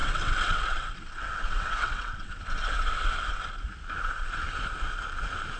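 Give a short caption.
Skis running over snow with wind buffeting the helmet-mounted GoPro's microphone, a steady rush that swells and eases with speed.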